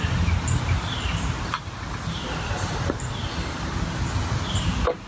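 Birds calling over and over, each call a short falling chirp with a thin high note. Three sharp knocks cut in, the last and loudest near the end.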